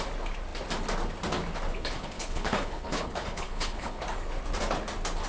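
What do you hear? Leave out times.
Light, irregular taps and scrapes of an old paintbrush handle dabbing stiffened two-part epoxy onto an engine's oil pickup.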